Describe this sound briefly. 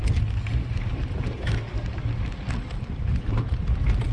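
Road bike riding a cobbled lane, picked up by a camera mounted on the bike.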